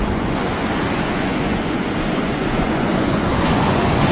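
Surf breaking and washing up onto a shelly beach, with wind buffeting the microphone.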